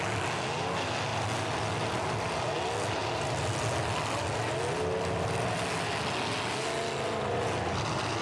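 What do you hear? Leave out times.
Demolition derby cars' engines revving hard, several at once, their pitch rising and falling over a loud, constant din of engine and exhaust noise.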